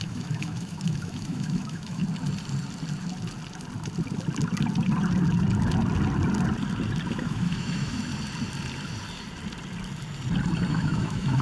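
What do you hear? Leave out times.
Scuba diver breathing underwater through a regulator.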